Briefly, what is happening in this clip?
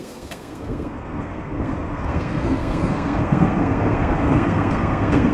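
Passenger train running, heard from inside the carriage: steady rumbling of the wheels on the track.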